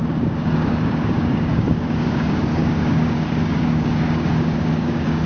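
Sailboat's engine running steadily under way, a low even hum over a constant rush of noise.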